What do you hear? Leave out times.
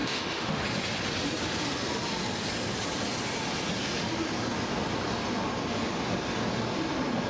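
N700 series Shinkansen trainset running slowly into a station platform, with a steady rumble of wheels on rail.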